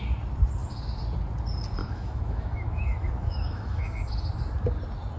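Small birds chirping and calling in short, scattered phrases over a steady low rumble.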